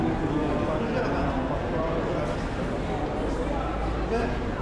Market Sound
Captation : ZOOM H6
27 July 2022, 12:10